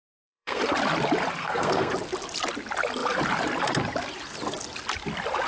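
Water splashing and sloshing in a busy, irregular stream of small splashes, starting under a second in.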